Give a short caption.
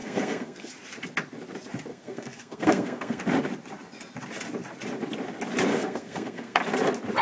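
Young puppies playing and scrambling around a hollow plastic sandpit, with irregular knocks, clicks and scrapes of paws and bodies on the plastic and boards, and short puppy growls and yips.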